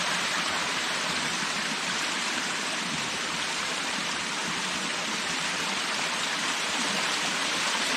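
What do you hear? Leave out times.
Swollen forest stream in spate rushing over stones and around the broken stone walls of an old weir.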